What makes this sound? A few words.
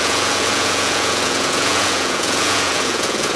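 lawnmower engine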